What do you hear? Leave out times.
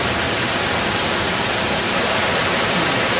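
Steady rush of running water over rocks, even and unbroken.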